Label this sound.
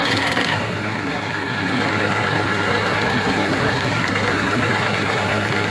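tractor engine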